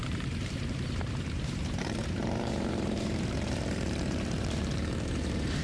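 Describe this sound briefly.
Several motorcycle engines running close by in a steady low rumble.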